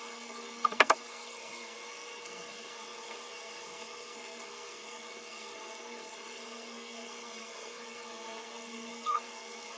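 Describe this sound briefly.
A steady hum with a few brief squeaks and sharp clicks, about half a dozen in all.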